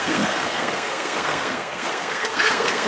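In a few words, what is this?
duck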